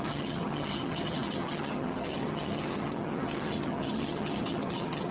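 Marker pen scratching across flip chart paper in a run of short, irregular writing strokes.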